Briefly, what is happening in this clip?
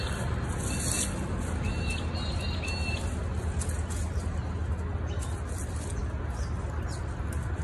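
Birds chirping in the background over a steady low rumble.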